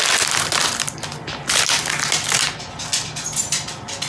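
Crinkly plastic chip bag rustling and crackling as a hand digs in for a Takis chip, busiest in the first second, then a few scattered crackles.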